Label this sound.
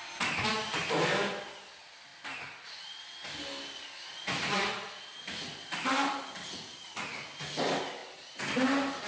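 screw gun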